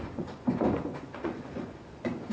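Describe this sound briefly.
Footsteps on loose wooden planks, with the knocks and bumps of old wooden-framed window sashes being picked up and carried. They come as an irregular run of thuds.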